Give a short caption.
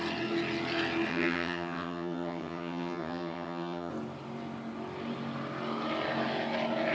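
Powerboat engines running with a steady drone across the water.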